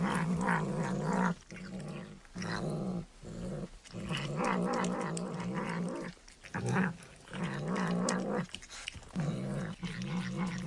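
Domestic tabby cat growling as it eats, a wavering growl in long bouts broken by short pauses.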